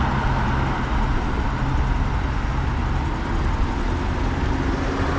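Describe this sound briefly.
Road traffic heard from a bicycle.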